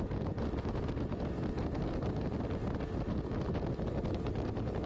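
Wind buffeting the microphone in a steady low rumble, over a boat motor running at slow trolling speed.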